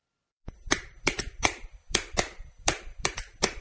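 Hands clapping in sharp single claps, about three a second and unevenly spaced, starting after a brief gap of silence.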